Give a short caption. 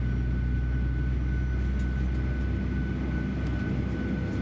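Cabin noise inside a Boeing 737-800 during pushback.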